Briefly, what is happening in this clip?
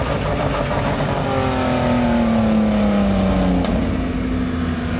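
Off-road vehicle engines running loud and revving.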